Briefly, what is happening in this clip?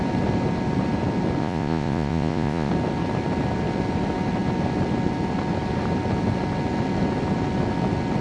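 Microlight trike's engine and pusher propeller running steadily in flight, an even drone with a constant pitch, mixed with wind rushing over the wing-mounted microphone.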